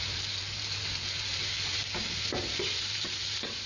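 Lean beef mince sizzling in hot oil in a frying pan, with a steady hiss. A metal spatula clicks sharply against the pan twice near the end as the meat is broken up.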